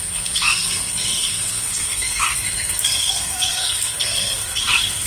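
Background ambience: a steady high insect drone, like crickets, with scattered short bird chirps and a few faint clicks.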